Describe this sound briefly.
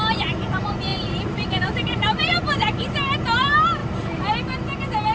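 A tractor's engine drones steadily, heard from inside its cab, under women talking all the way through.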